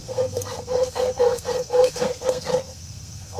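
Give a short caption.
Stone roller rubbed back and forth on a sil grinding slab, grinding wet boiled raw mango with mint and basil leaves.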